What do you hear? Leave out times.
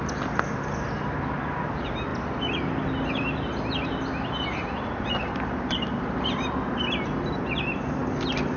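Diesel locomotives of an approaching freight train droning steadily, their low engine tones slowly shifting, while birds chirp in short bursts over the top.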